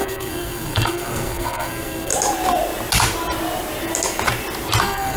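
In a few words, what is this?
computer keyboard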